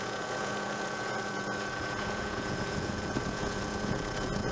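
Helicopter engine and rotor noise heard from aboard: a steady drone with constant high-pitched whines that hold the same pitch throughout.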